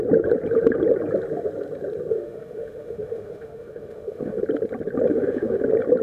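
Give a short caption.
Scuba divers breathing through their regulators underwater.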